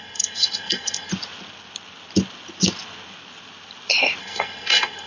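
Metal nib of a dip quill pen scratching and clicking on paper in short, scattered strokes, then a sheet of paper picked up and handled, rustling with one louder crackle near the end.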